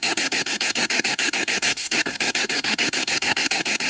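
Ghost-box radio scanner sweeping through stations over a small speaker: radio static chopped into even pulses about ten times a second. About two seconds in, a brief snatch of sound breaks the sweep, which the listeners take for a female voice.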